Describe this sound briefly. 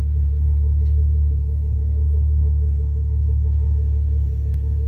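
Nissan Skyline R32 engine idling through its HKS Hi-Power exhaust, a steady low rumble.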